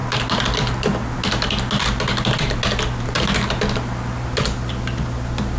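Computer keyboard being typed on in quick, faint runs of key clicks, as a terminal command is entered, stopping a little under five seconds in. A faint steady low hum lies underneath.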